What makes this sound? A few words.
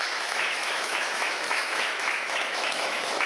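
applause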